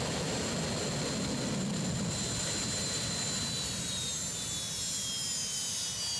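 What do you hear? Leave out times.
Green Mamba jet car's jet engine running at full power with its afterburner lit.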